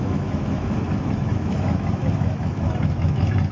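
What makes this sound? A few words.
car engine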